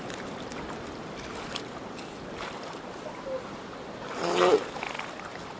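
A steady background of surf. About three-quarters of the way through comes one short, loud, raspy call from a juvenile northern elephant seal, lasting about half a second.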